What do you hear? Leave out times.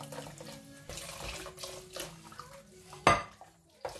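Dishes being washed by hand in a sink: tap water running and splashing into a washing-up bowl, a sponge scrubbing plates, and crockery clinking.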